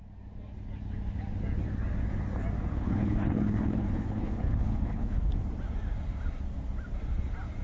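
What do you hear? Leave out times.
Wind buffeting the microphone in a low rumble.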